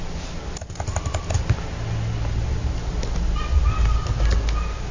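Computer keyboard being typed on, with a quick run of keystrokes about a second in and a few scattered clicks after, over a steady low hum from the recording.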